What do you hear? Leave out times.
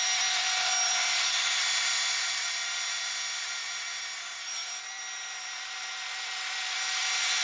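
A John Deere 9500 combine harvesting soybeans, heard sped up.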